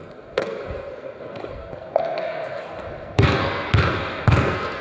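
A basketball bounced on a hardwood gym floor: one bounce about half a second in, then four dribbles about half a second apart near the end, each echoing in the gym.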